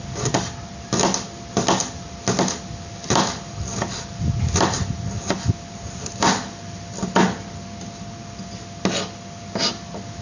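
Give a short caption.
Kitchen knife slicing garlic cloves on a plastic cutting board.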